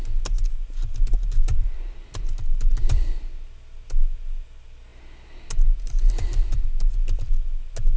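Typing on a computer keyboard: irregular runs of key clicks with dull thuds from the keystrokes, pausing briefly a little past the middle.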